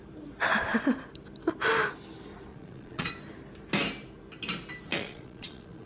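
Metal fork clinking and scraping against a ceramic bowl, a handful of short, irregular clinks and knocks.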